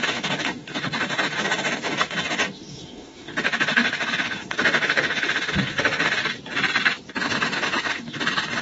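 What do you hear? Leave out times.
Colored pencil scratching faintly across a canvas in short, repeated shading strokes.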